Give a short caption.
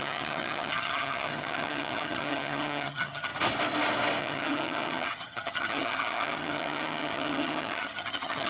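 Motor-driven pile-rammer rig running.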